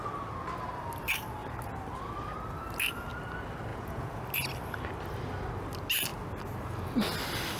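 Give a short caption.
A siren wailing faintly.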